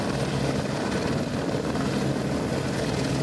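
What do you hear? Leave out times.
Helicopter hovering in and landing, its rotor and engine making a steady, loud drone with a low hum held throughout. Gusty wind rumbles on the microphone.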